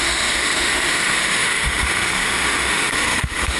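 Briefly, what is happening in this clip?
Go-kart engine heard close from an onboard camera, its revs rising and falling over and over as the kart brakes and accelerates through the corners, over a heavy low rumble.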